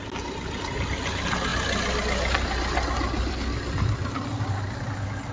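Suzuki Swift hatchback driving slowly past on a dirt track, its engine running low and steady over the noise of its tyres on the dirt.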